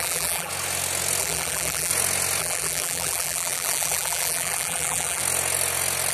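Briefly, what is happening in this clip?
Mahindra 575 tractor's diesel engine running at a steady speed while pulling a trailer loaded with sugarcane, an even low drone.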